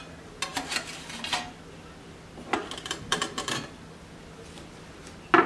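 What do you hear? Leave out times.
Metal spatula scraping under baked sugar cookies on a dark metal baking pan and clinking against it, in a series of short irregular scrapes.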